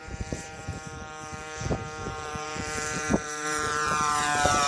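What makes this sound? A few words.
model airplane engine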